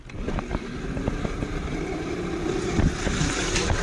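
Small electric dirt bike riding over concrete and into a drainage pipe: a steady rumble of tyres and motor that swells about half a second in, with a few sharp knocks from bumps.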